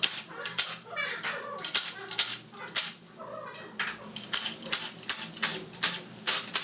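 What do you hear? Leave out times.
Cordless driver undoing the bolts of a Renault JF017 gearbox's valve-body cover: many sharp metallic clicks and taps.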